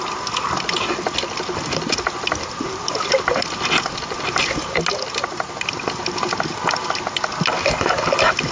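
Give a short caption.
Water heard underwater while snorkeling: a steady wash of moving water and bubbling with frequent small clicks and crackles.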